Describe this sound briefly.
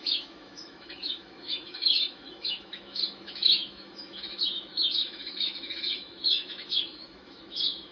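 A flock of house sparrows chirping from a video played through computer speakers: dense, rapid, overlapping chirps that go on without a break, over a steady low hum.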